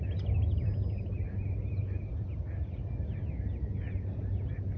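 Birds chirping in quick, short calls, many overlapping, over a steady low hum.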